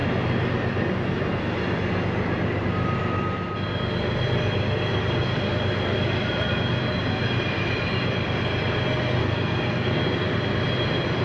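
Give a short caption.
Long Canadian Pacific freight train passing, with the steady drone of diesel locomotives and the heavy running of steel wheels on rail, and thin steady high squealing tones over it, likely wheel flanges on the curve. The sound holds steady throughout.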